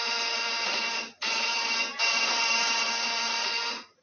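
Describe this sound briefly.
Homemade battery-powered high-voltage inverter with vibrating contact-breaker points buzzing loudly as it drives a load.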